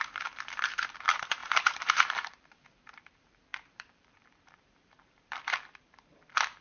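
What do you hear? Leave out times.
Plastic clicking and clacking of a 2x2 Rubik's cube being turned quickly. A long run of rapid turns comes first.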